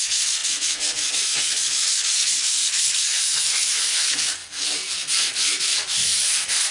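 Hand-sanding the flat wooden top of a desktop with sandpaper on a block: a steady hiss of back-and-forth strokes, with a short break about four and a half seconds in.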